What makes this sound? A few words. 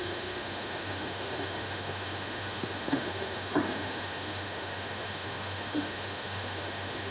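recording hiss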